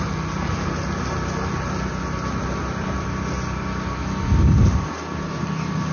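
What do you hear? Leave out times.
Pressure washer engine running steadily with a constant hum.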